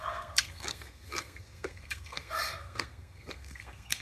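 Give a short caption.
Close-up eating sounds from a bowl of rice noodles with grilled pork: irregular chewing, lip smacking and crunching.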